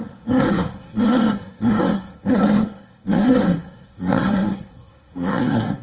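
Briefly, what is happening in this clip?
Male jaguar's sawing call.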